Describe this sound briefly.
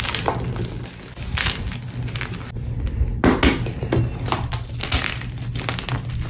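Blocks of plain gym chalk being crushed and crumbled by hand over loose chalk powder: irregular dry crunches and crumbling, with a few sharper, louder cracks now and then.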